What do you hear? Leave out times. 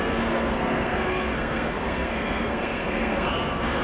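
Steady ambience of a busy car-show tent: a continuous low hum and rumble with indistinct crowd chatter behind it.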